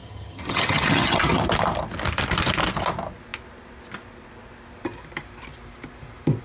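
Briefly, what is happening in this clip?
Kitchen utensil clatter.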